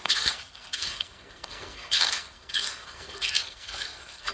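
Small hand rake scraping and digging through wet, gritty tidal-flat sand while raking for Manila clams, in several short, irregular strokes.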